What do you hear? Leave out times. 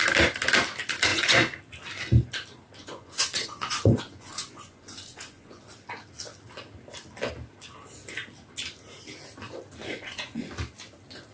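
People eating rice and dal with their hands: chewing and lip smacking, with wet squishing of rice mixed by hand on steel plates.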